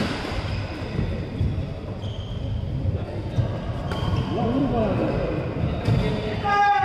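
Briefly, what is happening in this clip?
A doubles badminton rally: rackets hitting the shuttlecock with repeated sharp cracks and shoes squeaking on the court floor, with players' voices, all echoing in a large hall.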